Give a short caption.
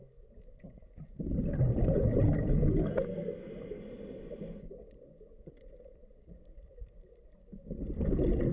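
Scuba diver breathing through a regulator underwater.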